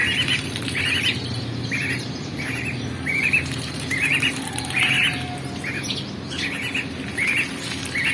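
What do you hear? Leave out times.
A duckling peeping.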